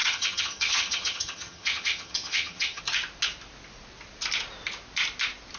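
Computer keyboard typing in quick runs of keystrokes, with a pause of about a second between the two runs.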